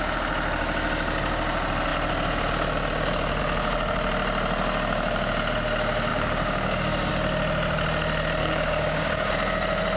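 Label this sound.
tractor engine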